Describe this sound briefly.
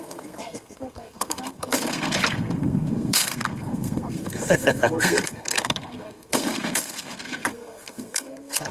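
Gunshots from small arms.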